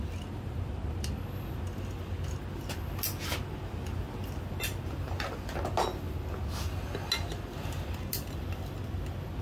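Light metallic clicks and clinks of hand tools and small engine parts being handled, scattered irregularly, the sharpest about two-thirds in, over a steady low hum.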